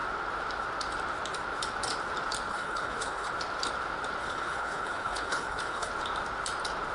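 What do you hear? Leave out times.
Scattered clicks of a hand wrench and socket as aluminium wheel nuts are tightened by hand rather than with an impact wrench, over a steady background hum.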